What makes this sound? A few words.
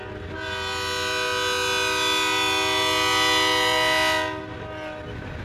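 train horn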